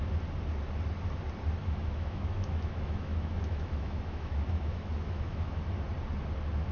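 Steady low hum and hiss of a powered-up Boeing 777-200F cockpit's running systems. A couple of faint clicks about two and a half and three and a half seconds in come as the display-select buttons are pressed to change synoptic pages.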